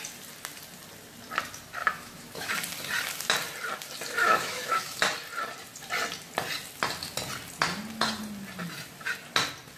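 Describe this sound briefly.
Sliced garlic frying in hot fat in a wok, sizzling, while a metal ladle stirs it and scrapes and taps against the pan.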